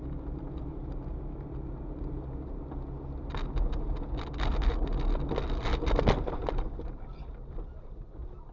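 Steady drone of a moving car heard from inside the cabin through a dashcam's microphone, with a cluster of sharp knocks and rattles from about three and a half to seven seconds in, loudest around six seconds.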